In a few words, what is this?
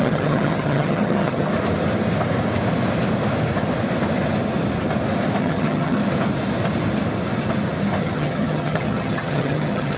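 freight train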